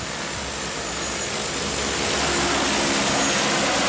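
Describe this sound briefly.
Multirotor crop-spraying drone's propellers humming steadily as it flies low.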